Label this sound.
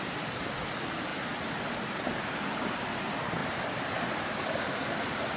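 waterfall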